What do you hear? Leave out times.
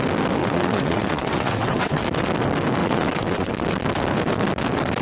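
Wind buffeting the microphone at speed, mixed with the steady rolling of longboard wheels on asphalt during a fast downhill run.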